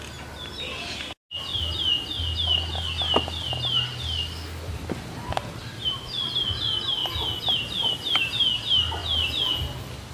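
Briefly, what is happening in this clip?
A bird singing.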